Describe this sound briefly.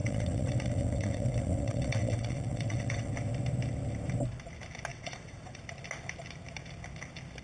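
Small ROV's thruster motors running with a steady hum and high whine, heard underwater through the camera.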